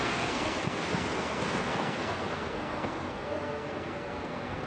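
City street traffic: a lorry passing close by with a steady rush of engine and tyre noise that fades after about two and a half seconds, leaving a lower steady traffic hum.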